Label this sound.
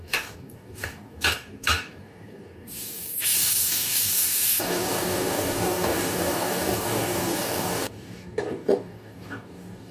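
chopping and sizzling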